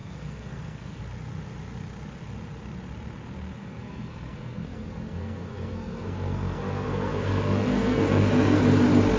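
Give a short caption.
A pack of small four-stroke go-kart engines drones as the field passes.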